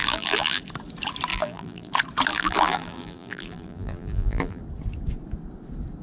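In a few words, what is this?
water splash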